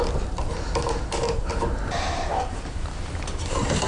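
A screwdriver backing small screws out of a sheet-steel hard-drive caddy: a run of faint, light clicks. Near the end comes a rattle and scrape of metal as the hard drive is slid out of the caddy.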